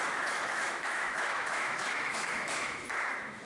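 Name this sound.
crowd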